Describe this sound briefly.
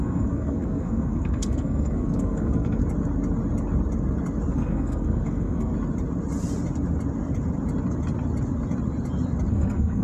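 Car engine and tyre noise heard from inside the cabin while driving: a steady low rumble with an engine drone.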